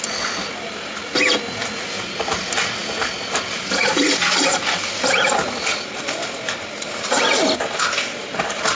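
Medit tabletop dental scanner's motorised turntable arm tilting and rotating the denture in short moves: faint scattered clicks and brief mechanical whirs, the longest about halfway through and again about three quarters of the way in.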